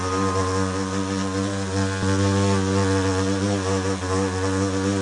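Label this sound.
fly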